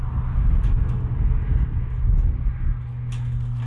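Wire cage live trap being opened by hand: a few short metal clinks and rattles from the door and rod, over a loud low rumble.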